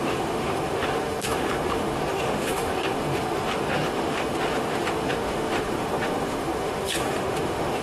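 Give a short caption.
Close-miked chewing of a crispy shrimp tempura sushi roll, with soft crunches and small mouth clicks scattered through it over a faint steady hum.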